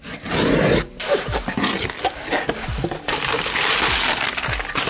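Packing tape being ripped off a cardboard shipping box and the flaps pulled open, in a run of irregular tearing and scraping rasps with cardboard and paper rustling; the loudest stretch comes about four seconds in.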